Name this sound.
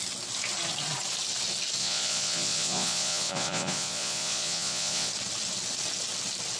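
frying fish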